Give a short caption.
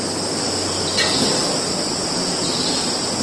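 Field insects singing in a continuous, steady high-pitched chorus, with a few faint short ticks now and then.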